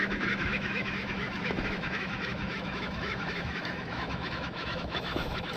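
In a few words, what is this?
trolling motor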